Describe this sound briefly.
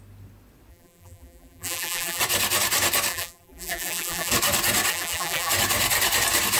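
Cucumber rubbed up and down the coarse side of a stainless steel box grater.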